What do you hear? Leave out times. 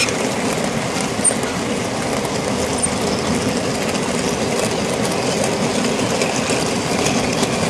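Model railway diesel locomotive running towards and past close by.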